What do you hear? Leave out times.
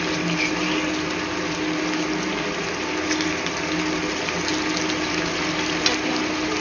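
Milkfish simmering in a tomato and black bean sauce in a frying pan: a steady bubbling sizzle, with a few sharp clicks of tongs against the pan. A steady low hum runs underneath.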